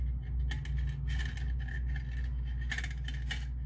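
Coiled steel recoil spring of a Polaris Express 300 pull starter scraping and clinking against its metal housing as it is wound in by hand, in short irregular strokes, with two sharp metallic clicks about three seconds in. A steady low hum runs underneath.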